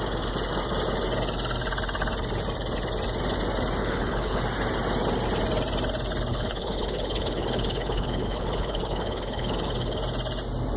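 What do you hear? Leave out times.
Steady, loud din of heavy diesel drilling machinery: a Ditch Witch JT60 horizontal directional drill rig running during a hard-rock bore, with its air-driven down-hole hammer setup.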